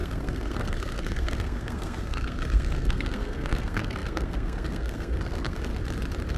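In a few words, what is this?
rain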